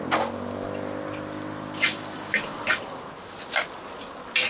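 Food being prepared with utensils: about seven short sharp clicks and wet squelches at irregular spacing, the loudest about two and a half and three and a half seconds in, as thick sauce is handled.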